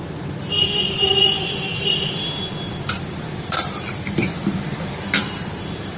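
A few sharp metal clinks in the second half, a steel ladle knocking against the aluminium pressure cooker, over a faint steady background.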